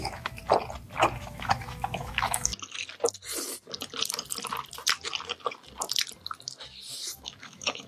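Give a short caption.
Close-miked eating sounds of jjajangmyeon (black bean noodles) being slurped and chewed: a busy run of wet slurps, smacks and mouth clicks.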